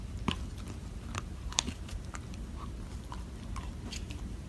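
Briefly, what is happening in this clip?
Beagle puppy chewing a hollow plastic whiffle ball, his teeth cracking and crunching the plastic in soft, irregular clicks, some sharper than others, as the ball is shredded into pieces.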